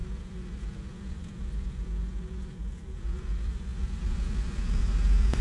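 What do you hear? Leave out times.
A car driving slowly over a rough gravel track and into a shallow stream ford: a low rumble of engine and tyres on stones, loudest as it goes through the water.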